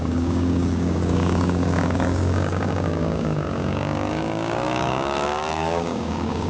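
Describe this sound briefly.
Engines and exhausts of several lowered old cars pulling out of a car park one after another, running low and revving, with pitch rising and falling as each drives past.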